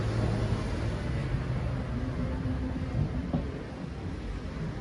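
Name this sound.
traffic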